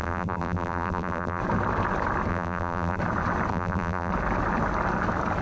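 A large wok of chopped meat and bamboo shoots simmering in its liquid, bubbling and popping steadily.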